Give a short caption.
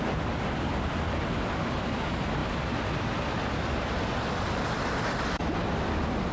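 Rushing water of a mountain stream and its small waterfalls, a steady loud rush.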